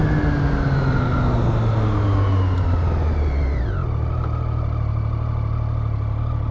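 Motorcycle engine heard from an onboard camera while riding. Its revs fall steadily for about four seconds as the bike slows, then it runs at a steady pitch.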